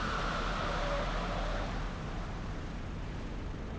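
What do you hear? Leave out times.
Car driving through city traffic, with a steady low road and engine rumble.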